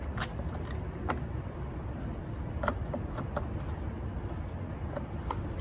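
Scattered light clicks and knocks from plastic engine-bay parts of the air intake being handled and unclipped by hand, heard over a steady low background rumble.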